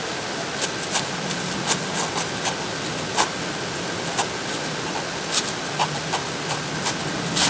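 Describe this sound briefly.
Fineliner pen nib scratching and ticking on sketchbook paper in short drawing strokes.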